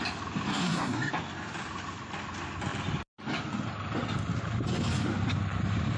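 Farm tractors pulling trolleys loaded high with sugarcane going past, engines running and trolleys rattling, growing louder in the second half, with a brief break in the sound about halfway through.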